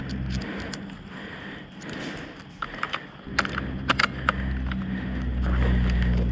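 Sharp plastic and metal clicks of an M4-style airsoft rifle being handled, in a run about two and a half to four and a half seconds in, over a low steady drone.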